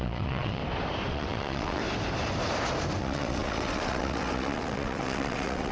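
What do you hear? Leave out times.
Emirates Airbus A380 on final approach, its four jet engines making a loud, steady rumble as it passes low overhead with landing gear down.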